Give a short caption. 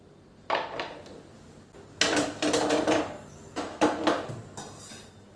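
Irregular clinks and knocks of kitchen things being handled and set down on a stone countertop during wiping, such as glass oil bottles and the burner parts of a glass-top gas stove.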